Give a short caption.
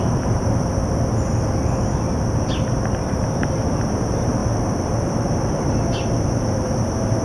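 A chorus of insects, a steady high-pitched drone that runs unbroken.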